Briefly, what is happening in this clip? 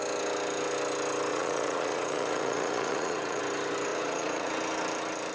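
Vertical milling machine running, its cutter machining a Harley-Davidson panhead aluminium engine case: a steady cutting noise with a ringing whine.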